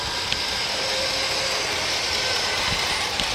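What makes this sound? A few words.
model train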